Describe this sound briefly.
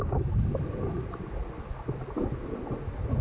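Underwater sound on a submerged GoPro Hero 5 Black's microphone: a loud, muffled low rumble of moving water with scattered pops and crackles as the swimmer moves through the water.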